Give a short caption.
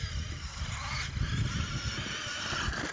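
E-Maxx brushless RC monster truck's electric motor and drivetrain whining, rising and falling in pitch with the throttle.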